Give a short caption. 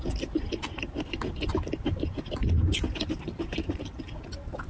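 Close-miked chewing of crunchy breaded fried chicken pieces topped with cheese sauce.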